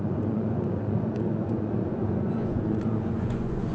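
Elevator cab ventilation fan running with a steady whir and low hum, with a few faint clicks.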